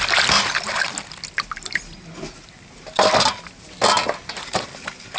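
Water sloshing and splashing as cauliflower florets are rubbed clean by hand in a steel bowl of water, settling after about a second and a half into faint dripping. Past the middle come two sharp knocks about a second apart as washed florets are set out on a steel plate.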